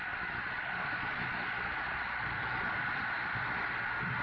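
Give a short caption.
Steady hiss of noise on the old soundtrack.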